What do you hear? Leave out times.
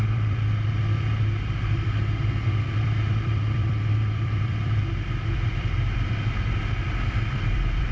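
Tecnam P92 light aircraft's engine and propeller heard inside the cockpit, running steadily on the approach.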